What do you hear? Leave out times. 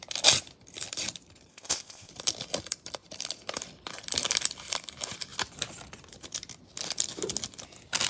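Small plastic wrapper from an LOL Surprise doll accessory packet crinkling and tearing as it is pulled open by hand, in irregular crackles.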